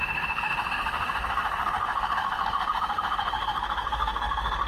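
Recorded Class 20 diesel engine sound played by a Zimo MX645P22 sound decoder through a model locomotive's small factory-fitted speaker, running under power with a fast steady throb and a high whistle rising steadily in pitch. The sound is thin, with almost no bass.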